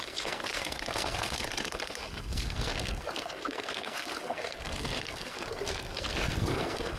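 Shallow seawater sloshing and splashing around the legs and hands of someone wading, as a gill net is lifted out of the water by hand, with a patter of dripping and splashing in the first two seconds.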